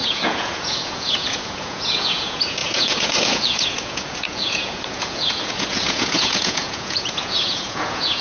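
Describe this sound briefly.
Tumbler pigeons' wings flapping in two quick flurries of wingbeats.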